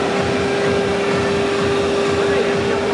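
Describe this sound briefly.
Longdiao CNC router machining center's spindle running at a steady high whine while the bit cuts into the board, with a rough, grinding cutting noise underneath.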